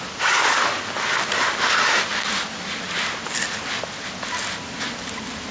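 Knife blade scraping and peeling papery bark off a dead log. A few rasping strokes, the loudest about half a second in, with small crackles of bark between them.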